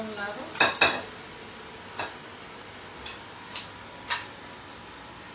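Kitchen utensils clinking against dishes: two loud sharp clinks close together about a second in, then a few lighter clicks.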